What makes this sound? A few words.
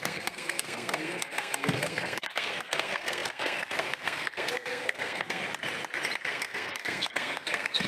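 table tennis ball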